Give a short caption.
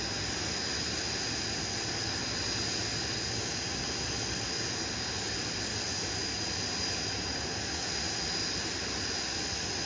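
Blackburn Buccaneer's twin Rolls-Royce Spey jet engines running steadily as the aircraft taxis slowly, a continuous jet roar with a high whine on top. Later on, faint parts of the whine shift in pitch.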